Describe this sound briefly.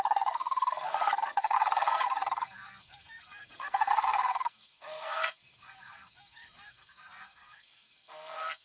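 Insects trill steadily in a high register, with a few faint bird chirps.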